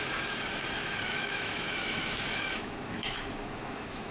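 Battery-powered electric salt grinder running, a steady small-motor whine that stops about three seconds in. A couple of light clicks follow.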